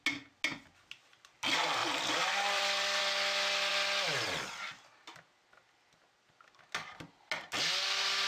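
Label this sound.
immersion blender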